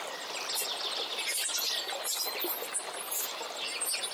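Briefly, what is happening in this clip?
Water pouring into a plastic bowl and splashing as leafy greens are swished and rinsed by hand.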